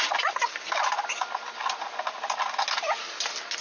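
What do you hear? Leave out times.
Plastic liftgate interior trim panel being handled and pressed into place: scattered light clicks and small squeaks.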